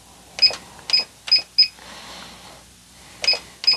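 Singer Heavy Duty 6800C sewing machine's keypad beeping as its buttons are pressed, each short high beep confirming a key press. Four beeps come in quick succession, then two more after a pause.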